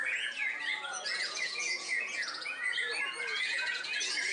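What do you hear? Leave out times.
Caged white-rumped shamas (murai batu) singing at once in a dense, overlapping chorus of whistles, quick trills and rapid chattering, loud throughout.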